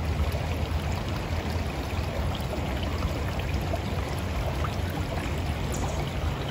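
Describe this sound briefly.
Small forest creek flowing steadily, an even rush of water over a low rumble.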